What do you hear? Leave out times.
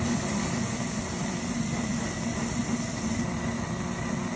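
Diesel oil burner firing in a model steam locomotive's firebox, its steam-atomized Delavan nozzle flame running with a steady rushing noise and a low hum.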